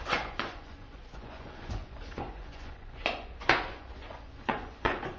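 Cardboard toy box with a clear plastic window being handled: a string of sharp taps, knocks and crackles from the cardboard and plastic. The loudest comes about three and a half seconds in.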